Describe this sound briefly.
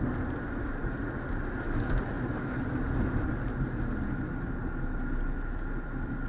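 Dashcam recording of a car driving on a wet road: steady engine and road noise heard from inside the cabin.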